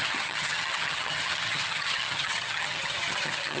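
Steady background hiss with scattered small crackles; a voice starts speaking near the end.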